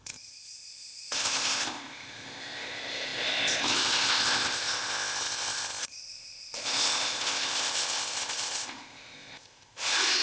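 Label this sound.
welder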